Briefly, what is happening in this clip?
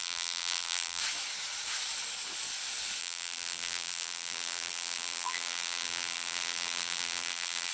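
Sliced pork sizzling and frying in a wok over a hot wood fire, stirred with a metal ladle that scrapes and clicks against the pan.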